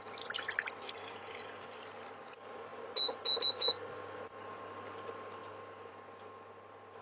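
Water poured from a large plastic bottle splashing into a nonstick frying pan for about a second and a half. About two and a half seconds in, an electric cooktop's control panel gives four short high beeps in quick succession as it is switched on and set.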